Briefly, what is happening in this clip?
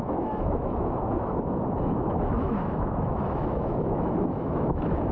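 Strong wind buffeting a handheld GoPro's microphone while water rushes and splashes past a surfboard moving through chop, a loud steady rumble.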